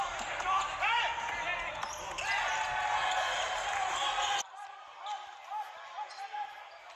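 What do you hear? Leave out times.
Live basketball game sound in a gym: the ball bouncing on the court amid players' and spectators' voices.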